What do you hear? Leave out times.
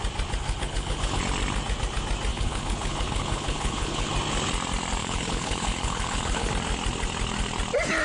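Small engine of a homemade mini tractor running with a fast, even firing rhythm.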